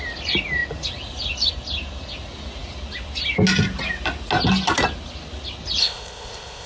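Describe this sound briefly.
Small birds chirping and twittering on and off throughout. A few sharp knocks and clinks of cookware stand out.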